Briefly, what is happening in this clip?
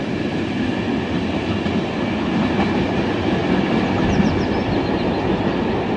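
Corail passenger train hauled by two BB 67400 diesel locomotives pulling away.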